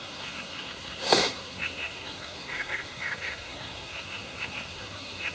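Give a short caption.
Animal calls at the water's edge: irregular runs of short, quick, high calls.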